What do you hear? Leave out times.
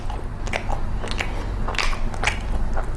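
Close-miked eating of a thick-filled macaron (ttungkaron): bites into the macaron and steady chewing, with many small, irregular crisp crunches and clicks throughout.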